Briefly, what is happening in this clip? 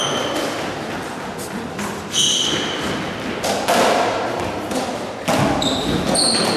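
A racketball rally on a squash court: the ball being struck by the rackets and thudding off the walls and floor, with sharp shoe squeaks on the wooden floor as the players move.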